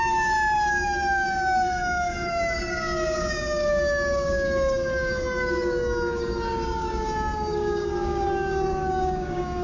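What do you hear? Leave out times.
Federal Q2B mechanical siren on a 2018 Pierce Saber fire engine, heard from inside the cab.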